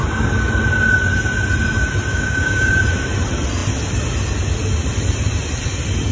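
Double-stack intermodal freight cars rolling past on a curve: a steady low rumble of steel wheels on rail. A faint, high wheel squeal sounds from about half a second in for some three seconds.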